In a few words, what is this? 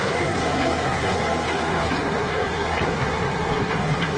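boat engine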